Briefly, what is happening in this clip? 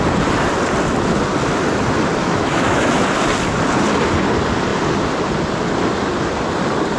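Sea surf washing over and breaking against rocks: a steady rushing that swells louder several times, with wind buffeting the microphone.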